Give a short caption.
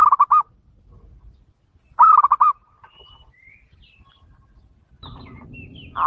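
Zebra dove (perkutut) cooing.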